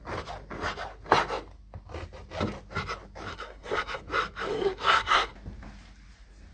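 Knife sawing through a crusty loaf of bread on a wooden board: quick rasping strokes, about three a second, stopping about five seconds in.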